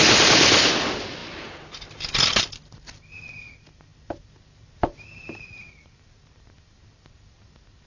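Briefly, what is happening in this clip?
Film-soundtrack gunfire: rapid submachine-gun bursts.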